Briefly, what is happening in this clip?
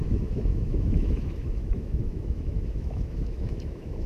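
Wind buffeting the camera microphone in an uneven low rumble, over ocean surf washing around shoreline rocks.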